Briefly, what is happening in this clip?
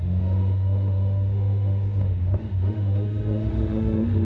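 Competition car engine under hard acceleration, its pitch climbing and dropping back several times as it shifts up through the gears.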